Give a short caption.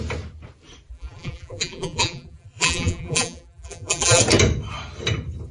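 Ratchet and metal tool clicking and clanking in short, irregular bursts as an inner tie rod tool is turned, threading the inner tie rod into the steering rack.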